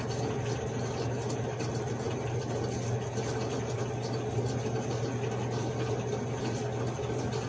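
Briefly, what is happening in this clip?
Steady low background hum from a running machine or appliance, unchanging in level and pitch.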